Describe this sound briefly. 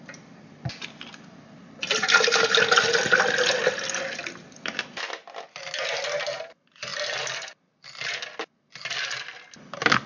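Liquid poured into a plastic tumbler, a splashing pour whose pitch rises slightly as the tumbler fills. After it come clicks and knocks as the tumbler and its lid are handled, and later more stretches of pouring or splashing noise.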